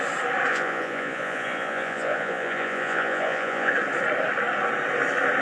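Steady outdoor background noise with faint distant voices in it, moderately quiet and unchanging.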